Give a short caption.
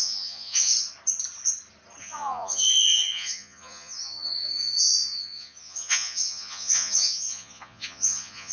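Small birds chirping and calling over and over in short high notes. Two swelling rushes of noise rise and fade.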